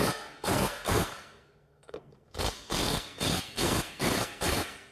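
Cordless impact wrench hammering a lug nut in short trigger pulls, about ten brief rattling bursts with a pause after the first four. It is driving an oversized socket in the tightening direction against a nut already torqued to 140 ft-lb, to strip and round the nut off.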